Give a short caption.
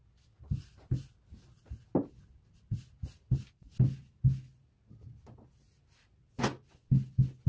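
Wooden rolling pin knocking and thudding against a wooden table as stacked baklava dough sheets are rolled out by hand.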